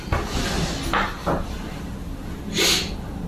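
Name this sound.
handling noise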